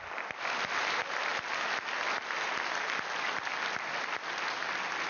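Audience applauding, many hands clapping steadily, with one person's claps close by standing out as sharp strikes.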